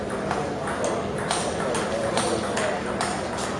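Table tennis ball struck back and forth in a fast rally, its sharp clicks off the paddles and table coming about two to three a second, over a murmur of spectators' voices.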